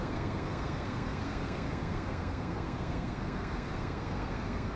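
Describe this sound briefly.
Ducati 1198's L-twin engine running at road speed under heavy wind rush, its pitch rising and falling with the throttle.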